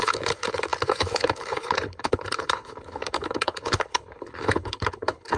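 Plastic action-figure packaging being handled as the figure is worked free of its tray: a dense, irregular run of crinkles and sharp clicks.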